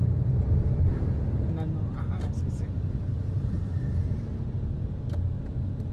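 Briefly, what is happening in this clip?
Steady low engine and road rumble of a car heard from inside its cabin while driving in city traffic.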